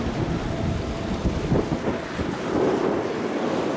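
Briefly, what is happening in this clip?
Strong gusting wind buffeting the microphone: a loud, rumbling noise that rises and falls unevenly with the gusts.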